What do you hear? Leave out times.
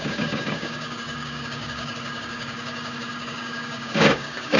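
Electric sewing machine running in spurts at varying speed, its motor and needle mechanism giving a rapid, even chatter that stands in for a motorcycle engine.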